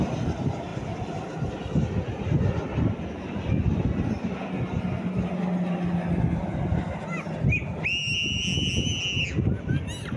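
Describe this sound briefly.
Propeller engines of Grob G 120TP turboprop trainers droning as several aircraft pass overhead in formation, the sound swelling and sliding in pitch as they go by.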